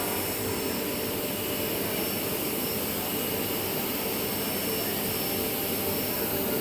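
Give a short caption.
Large industrial washing machines running: a loud, steady machine drone with several steady hums through it.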